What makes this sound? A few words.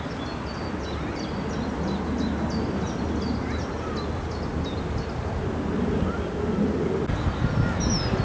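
birds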